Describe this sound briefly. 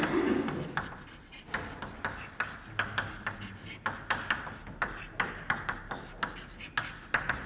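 Chalk tapping and scraping on a chalkboard as a heading is written in capital letters: a quick run of short, sharp ticks, one for each stroke.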